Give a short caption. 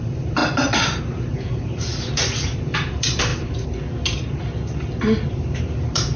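A person eating close to the microphone: chewing and mouth sounds with many short sharp clicks scattered throughout, over a steady low hum.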